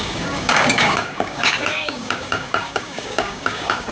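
Cleaver chopping grilled meat on a cutting board: a run of sharp chops, about four a second, each with a brief metallic ring, starting about a second in.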